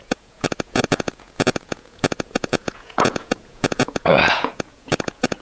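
Close-miked eating-by-hand sounds: irregular sharp, wet clicks and smacks from mouth and fingers working rice and pork. A short hissing rush comes about four seconds in.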